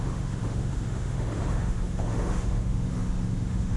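Steady low rumble with a constant hum and a rushing noise, like wind buffeting the microphone.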